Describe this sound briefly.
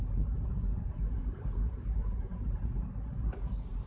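Seat Mii with a 1.0-litre three-cylinder petrol engine driving over a rough, potholed track: a steady low rumble of engine and road noise.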